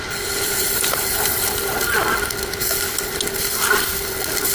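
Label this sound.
frying bacon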